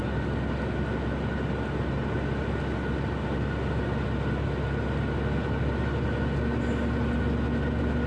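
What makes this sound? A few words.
diesel engine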